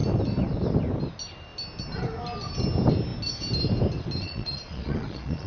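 Wind chimes ringing, several high clear tones struck again and again, over wind gusting on the microphone.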